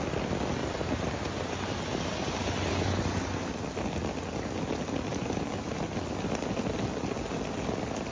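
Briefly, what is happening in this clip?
Heavy rain falling steadily, with runoff water rushing over rock and ground.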